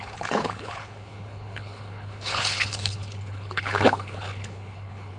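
Small stones plopping into shallow water, four times about a second and a half apart, over a steady low hum.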